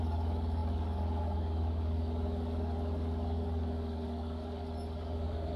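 Lancair 360's four-cylinder Lycoming piston engine and propeller running steadily in flight, with wind rush over the microphone of a camera mounted on the wing. The sound cuts off suddenly near the end.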